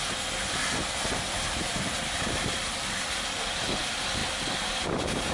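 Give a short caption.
Fire engine's pump running steadily while a hose sprays water onto a firefighter's drysuit and boots, a constant hiss of spray.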